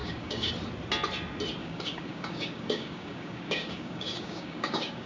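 Metal wok ladle scraping and clinking against a wok in irregular strokes, several a second, as sliced garlic and jalapeño are stirred on low heat, with a light sizzle underneath.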